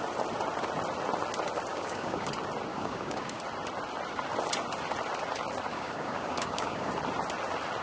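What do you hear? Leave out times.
Car tyres rolling over a loose gravel road.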